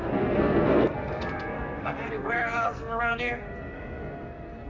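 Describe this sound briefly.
Elevated rapid-transit train running along a viaduct.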